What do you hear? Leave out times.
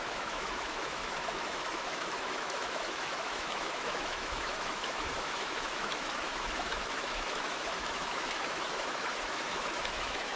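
Shallow rocky stream running over and between stones: a steady rush of water.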